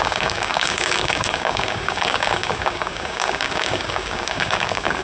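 Corn kernels frying and popping in hot oil in two woks: irregular sharp pops and crackles, with metal spatulas stirring and scraping through the kernels.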